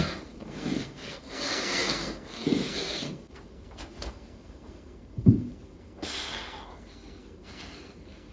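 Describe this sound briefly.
A man breathing hard from exertion in short, breathy bursts, with rubbing and a few dull knocks.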